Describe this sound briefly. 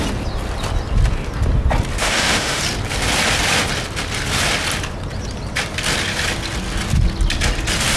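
Thin plastic carrier bag rustling and crinkling in uneven swells as pine cones are put into it and the bag is handled, with a few light knocks from the cones.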